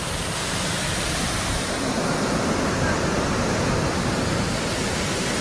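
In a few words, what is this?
waterfall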